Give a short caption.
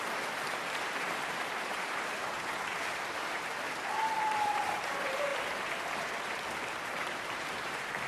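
Large concert audience applauding steadily, with a few cheering voices rising above the clapping now and then.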